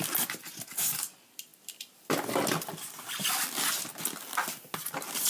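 Hands rummaging through a foam packing tray: plastic accessories and packaging rustling, clicking and clattering. A short lull comes about one and a half seconds in before the handling picks up again.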